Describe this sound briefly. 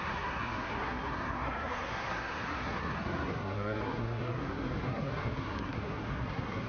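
City road traffic: a steady rumble of car engines and tyres on the road.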